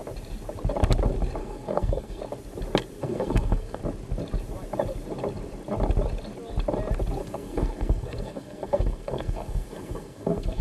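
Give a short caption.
Kayak paddle strokes.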